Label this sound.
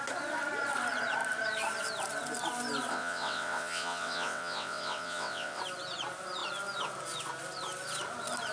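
chick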